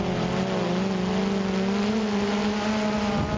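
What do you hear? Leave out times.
DJI Phantom Vision 2+ quadcopter's motors and propellers buzzing up close.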